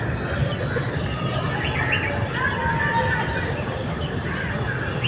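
Outdoor park ambience: a steady low background hum with a few faint bird chirps, a handful around one and a half seconds in and again near the end.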